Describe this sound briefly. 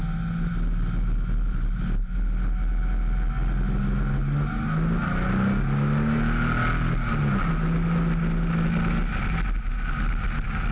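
Porsche 911 (996) water-cooled flat-six engine heard close up from the rear engine lid while driving, loud and steady.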